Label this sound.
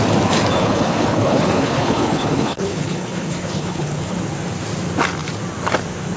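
ambient noise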